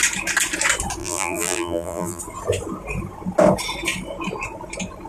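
A plastic milk packet crinkling and rustling as it is handled, with scattered small clicks and one sharp knock about three and a half seconds in.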